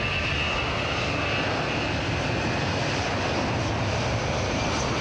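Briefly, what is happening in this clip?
Jet engines of a twin-engine airliner running steadily on the runway.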